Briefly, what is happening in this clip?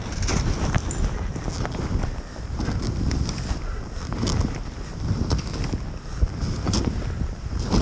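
Wind buffeting a helmet camera's microphone during a fast ski descent, with the hiss of skis cutting through soft snow.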